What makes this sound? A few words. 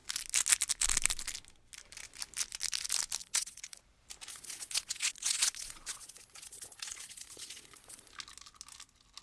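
candy wrapper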